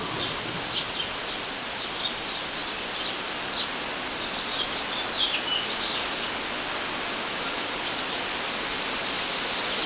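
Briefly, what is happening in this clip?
Outdoor ambience: a steady rushing noise with small birds chirping in short, high calls.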